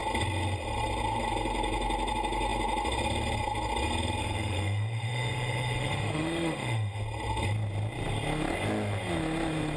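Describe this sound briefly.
ATV engine running as it rides across sand, its pitch rising and falling several times as the throttle opens and closes.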